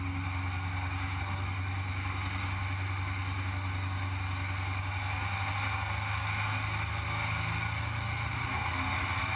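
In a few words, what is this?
sandrail engine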